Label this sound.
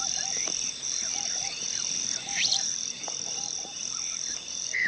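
animal chorus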